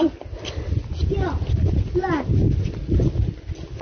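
Footsteps of people walking on an unpaved lane, with faint, indistinct talking.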